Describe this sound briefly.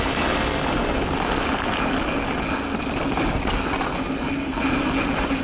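Mountain bike rolling along a dirt forest trail: steady tyre noise with a few small knocks from bumps.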